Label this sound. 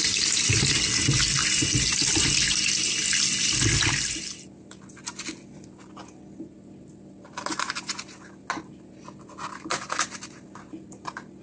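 water tap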